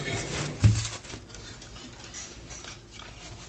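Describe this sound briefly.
Hands handling wooden wall shelf pieces and their foam packing sheets: rustling and rubbing of the wrapping, broken by a few sharp wooden knocks and clicks as the pieces are moved and set against each other.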